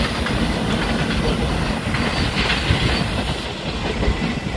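Freight train of BCNA covered wagons rolling away along the track, its wheels making a steady rumble on the rails.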